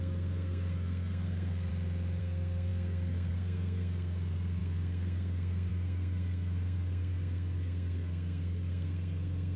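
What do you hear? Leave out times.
Rayco RG50 stump grinder's engine running steadily with a deep, even drone.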